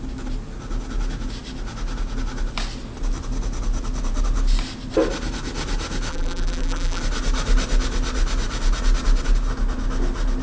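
Blue coloured pencil shading on sketchbook paper: rapid back-and-forth strokes making a steady, scratchy rubbing, with a brief pause about three seconds in.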